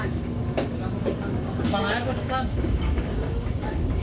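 Cabin noise inside a Tokyo Metro 05 series electric commuter train moving slowly: a steady low rumble with a steady hum, under people's voices at the start and about two seconds in.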